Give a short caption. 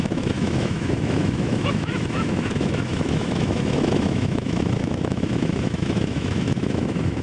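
Boat engine running at towing speed under a loud rush of wind and water spray.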